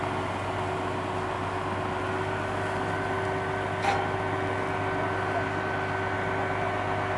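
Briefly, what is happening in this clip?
A steady engine hum, with the hiss of a fire hose jet spraying water into burning brush.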